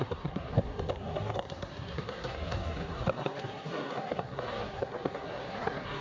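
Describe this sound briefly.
Skateboard wheels rolling on concrete, broken by sharp clacks of the tail popping and the board landing, again and again.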